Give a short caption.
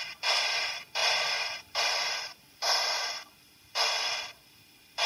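Steam exhaust chuffs from the QSI Titan sound decoder in a brass Gem PRR E6s 4-4-2 model locomotive, played through the model's speaker.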